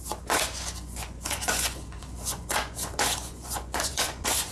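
A deck of oracle cards being handled and shuffled by hand: a run of short card slaps and flicks, about three to four a second.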